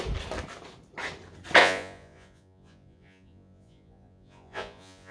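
A few scattered knocks and scuffs, the loudest a sharp knock about one and a half seconds in, with a quiet stretch after it until another knock near the end.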